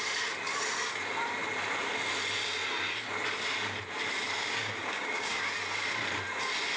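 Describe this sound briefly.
Wood lathe running while a hand-held turning chisel scrapes and cuts the spinning wooden charpai leg: a continuous rasping with a steady high whine.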